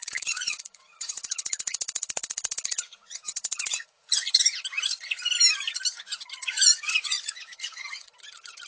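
Hand file scraping a piece of wood in a quick, even run of strokes, then in squeaky, wavering scrapes through the second half.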